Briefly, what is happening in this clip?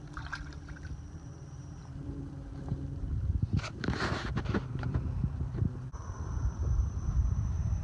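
Shallow water lapping and splashing around hands holding a freshwater drum upright in the shallows while it revives before release.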